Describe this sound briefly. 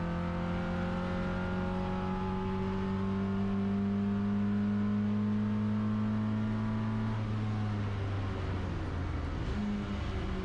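TVR Vixen race car's engine heard loud from inside the cockpit at racing speed.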